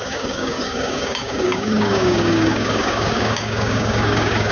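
A metal spoon clicks a few times against the plate and food, over a rushing hiss that swells through the middle.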